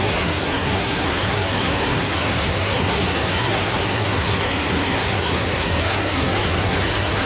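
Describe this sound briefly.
Steady rush of river water running over rocks and through small rapids.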